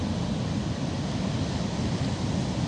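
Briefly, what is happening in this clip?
Heavy storm surf breaking on a rocky shore: a steady, continuous wash of wave noise, strongest in the low range, with no separate crashes standing out.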